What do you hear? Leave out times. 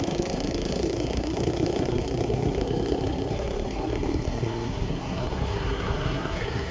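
Go-kart engine running hard at racing speed. Its pitch climbs slowly along each straight and drops back as the throttle is lifted for the corners, several times.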